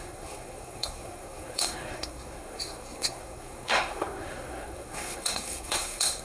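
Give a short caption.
Scattered light metallic clicks and clinks as a piston and connecting rod are handled and wiped with a rag. There are about a dozen sharp ticks at irregular intervals.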